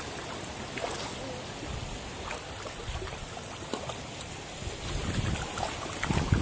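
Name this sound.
hooting call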